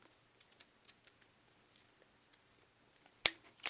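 A 35mm film cartridge being fitted into the film chamber of a Minolta XG-M SLR: faint handling ticks, then two sharp clicks about half a second apart near the end, the first the louder, as the cartridge goes into place.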